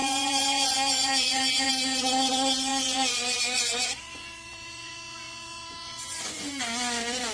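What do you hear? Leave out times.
Dremel rotary tool with a sanding drum grinding into the polymer frame of a Glock 26 for a trigger-guard undercut.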